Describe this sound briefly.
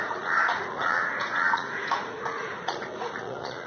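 Dog lapping water from a plastic tray: a run of quick wet laps and clicks at an uneven pace.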